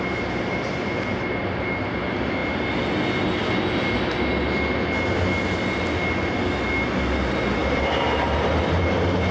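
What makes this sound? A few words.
mechanical drone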